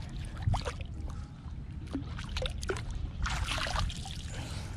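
Water splashing as a fish on a rope stringer is dropped into the sea, loudest a little past halfway, with small drips and clicks around it.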